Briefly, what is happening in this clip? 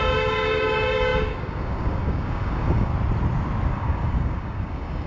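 City street traffic running steadily.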